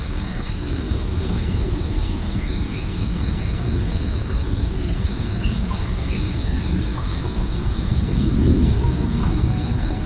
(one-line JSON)
{"title": "Tianmu, Shilin District - Hiking trails", "date": "2012-06-23 08:19:00", "description": "Hiking trails, Sony PCM D50 + Soundman OKM II", "latitude": "25.13", "longitude": "121.53", "altitude": "114", "timezone": "Asia/Taipei"}